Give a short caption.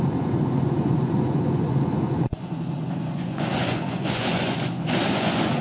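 JCB backhoe loader's diesel engine running steadily.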